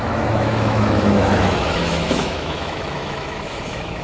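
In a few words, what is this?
road traffic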